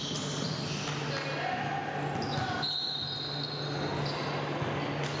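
Basketball game in a large gymnasium: a basketball bouncing on the hardwood court, players' voices and short high squeaks, over a steady low hum.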